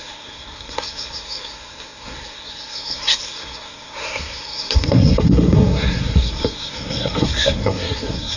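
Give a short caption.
Crickets chirping in short repeated trills over a steady high insect drone, with rustling and several low thumps.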